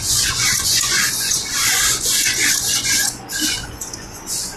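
A handheld whiteboard eraser rubbing across a whiteboard in quick back-and-forth strokes, about three a second, wiping off marker writing. The strokes stop about three and a half seconds in, with a couple of faint wipes after.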